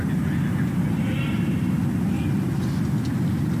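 Steady low outdoor background rumble with no distinct events, the open-air ambience of a large paved square.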